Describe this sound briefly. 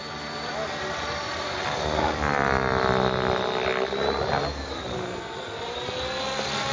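Align T-Rex 600E electric RC helicopter in flight: a high whine from its motor and drivetrain over the buzz of the rotor blades. The pitch sweeps up and down as it manoeuvres and passes, louder on the close passes.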